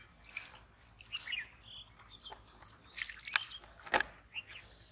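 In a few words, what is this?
bird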